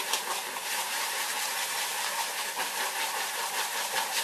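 Wet shaving brush being swirled and pressed against a softened mint shaving soap in a bowl, the bristles making a faint, even scratchy scrubbing with many tiny ticks as the first lather starts to form.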